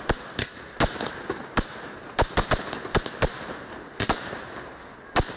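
Fireworks display: a rapid, irregular run of sharp bangs from aerial shells bursting, some coming in quick pairs and triplets, over a steady noisy background.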